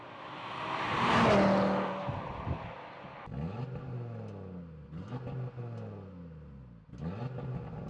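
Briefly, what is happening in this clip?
2018 Audi RS3's turbocharged 2.5-litre five-cylinder engine on its stock exhaust, in two fly-bys.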